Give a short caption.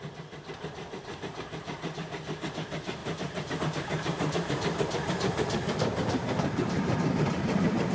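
Steam locomotive whistle.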